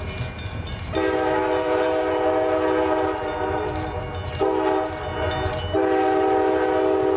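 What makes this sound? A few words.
train horn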